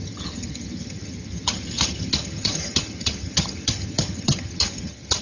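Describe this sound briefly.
A wooden pestle pounding chilies and garlic in a coconut-shell mortar.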